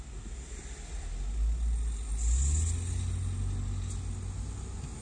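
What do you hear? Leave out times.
Car engine and road noise heard from inside an open-top convertible, with wind on the microphone.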